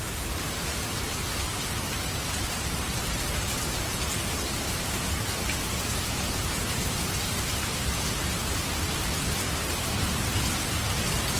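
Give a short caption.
Heavy rain falling steadily.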